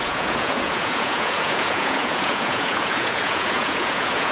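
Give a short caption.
River rapids rushing between boulders.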